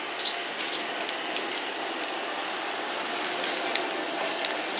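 Distant JR West 227 series electric train approaching: a steady running noise without much change. Scattered short, sharp high ticks are heard over it.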